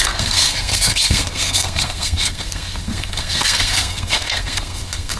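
Paper banknotes rustling and being flicked through by hand as they are pulled from a plastic binder pouch and counted, with many soft scattered clicks over a steady low hum.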